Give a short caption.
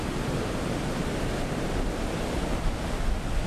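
Heavy surf of a rough sea, waves breaking and washing in one after another in a continuous loud rush that swells as each one crashes. Wind rumbles on the microphone underneath.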